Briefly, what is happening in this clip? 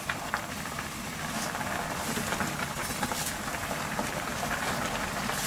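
Kimchi broth bubbling at a boil in a stainless steel wok.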